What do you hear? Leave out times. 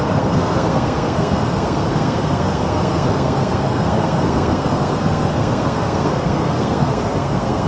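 Steady rush of wind over the microphone of a camera riding on a moving motorcycle, mixed with the bike's running and tyre noise at road speed.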